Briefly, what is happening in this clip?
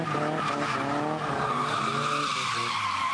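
Several drift cars sliding through a corner together, engines revving up and down hard as the drivers work the throttle, with tyres squealing and skidding.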